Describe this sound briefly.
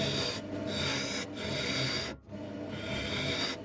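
A turning tool cutting into a spinning wood blank on a lathe, a continuous scraping, shaving noise that rises and falls with each pass over the steady hum of the lathe.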